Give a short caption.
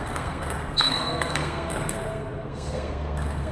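Table tennis balls clicking off paddles and tabletops in rapid, irregular strikes from several tables rallying at once.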